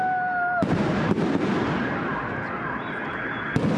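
Aerial fireworks display: a dense crackle of bursting shells, with sharp bangs about a second in and again near the end. A short steady whistle sounds in the first second.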